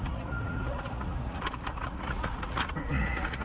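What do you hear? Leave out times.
Clicks, knocks and rustling as a seatbelt is unbuckled and papers are fetched from the car's dashboard, over steady city traffic noise.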